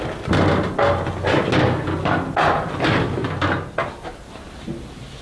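Tin snips cutting thin sheet metal: a run of sharp snips, about two a second, ending about four seconds in.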